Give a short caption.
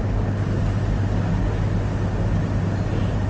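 Steady low hum with a faint even hiss, the background noise of the lecture recording, with no other event.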